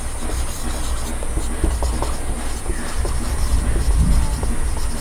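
Felt-tip marker writing on a whiteboard: a run of short, scratchy strokes as words are written out, over a low steady background hum.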